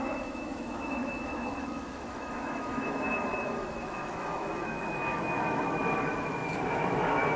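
A distant engine's steady drone with several tones whose pitch slowly falls throughout, growing a little louder near the end.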